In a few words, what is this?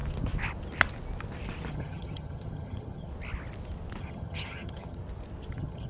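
starling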